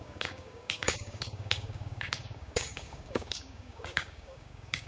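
Hand hammers striking stone, breaking rock into gravel: sharp, irregular clacks about three times a second.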